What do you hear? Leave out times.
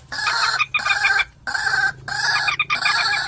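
Common moorhen calls played as a bird-lure recording.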